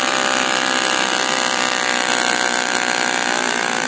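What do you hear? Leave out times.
Small 3-volt brushed DC motor running at full speed on 8 volts from a PWM speed controller, well beyond its rating, making a steady high whine.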